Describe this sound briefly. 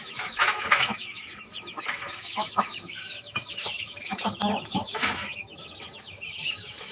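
Hens clucking and flapping their wings, with scattered knocks and scrapes of bricks and wood being handled as the hens are shut into a brick hutch.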